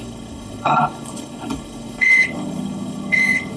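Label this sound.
microwave oven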